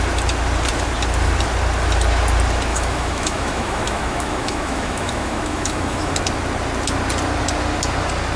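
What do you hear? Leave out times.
Small songbirds chirping in short, quick series of high notes over a steady low rumble.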